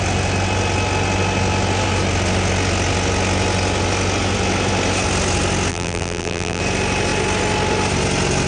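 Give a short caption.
Tractor engine running steadily under load, driving a threshing machine that is being fed crop sheaves: a continuous low mechanical drone.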